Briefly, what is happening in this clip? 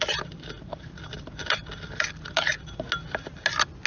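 Metal spoon clinking and scraping against a ceramic bowl while stirring salt, pepper, chopped chilies and garlic into a dry seasoning mix.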